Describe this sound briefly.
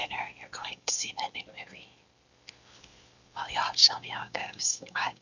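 A woman whispering softly in short phrases.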